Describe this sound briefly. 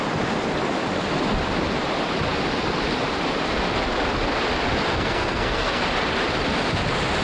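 Whitewater rapids rushing and churning around a canoe as it runs through them: a steady, loud wash of water noise.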